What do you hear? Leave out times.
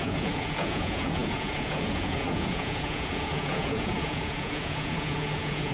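Isuzu tilt tray tow truck's diesel engine running steadily while its winch pulls a rolled Toyota HiAce van back upright, with scattered knocks and creaks.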